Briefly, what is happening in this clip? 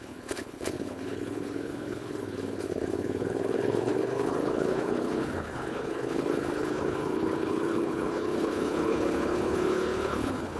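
Adventure motorcycle engine pulling away from a standstill and accelerating through the gears.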